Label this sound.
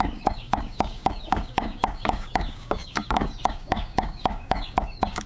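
knife chopping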